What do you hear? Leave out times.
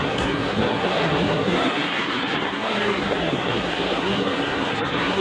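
Sea surf washing over the rocks at the shoreline, with wind buffeting the microphone.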